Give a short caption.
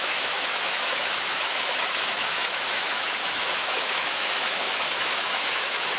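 Small forest stream splashing down a short rocky cascade: a steady rush of running water that holds even throughout.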